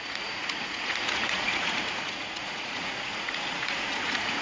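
HO scale model freight train of hopper cars rolling past on the track: a steady rushing hiss of small metal wheels on rail, with scattered light clicks.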